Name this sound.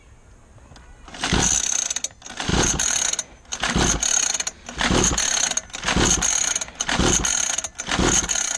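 pull starter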